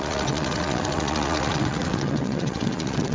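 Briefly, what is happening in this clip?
Steady hum and whine of airport apron machinery around a parked Boeing 737-800 jet, over a low rumble.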